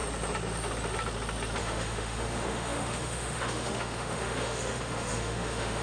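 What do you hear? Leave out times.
Large RC Caterpillar hydraulic excavator running, a steady low drone of its motor and hydraulic pump with a thin high whine above it, and scattered short clicks of stones as the arm works.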